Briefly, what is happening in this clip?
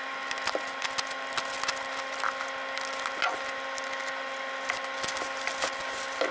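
Clear plastic wrap crackling and snapping as a utility knife slits it and hands peel it off a plant pot: scattered sharp clicks.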